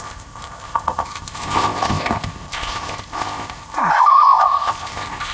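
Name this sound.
animal call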